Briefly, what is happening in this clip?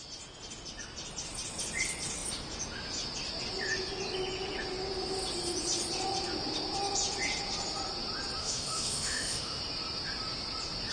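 Tropical forest ambience.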